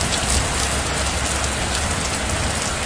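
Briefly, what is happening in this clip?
Steady rain falling, an even hiss with no pauses.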